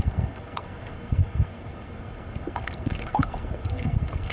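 Light splashing and trickling of water as a hooked largemouth bass is worked at the surface and brought in on the line, with a few soft knocks in the first second and a half.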